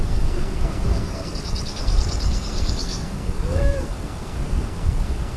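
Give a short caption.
Outdoor ambience on open water.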